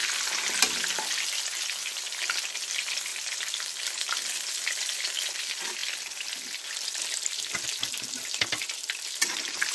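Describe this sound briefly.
Chicken pieces deep-frying in hot oil, a steady sizzle with fine crackling throughout.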